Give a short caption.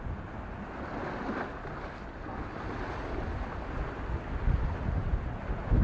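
Sea surf washing against a rocky shore, with wind buffeting the microphone.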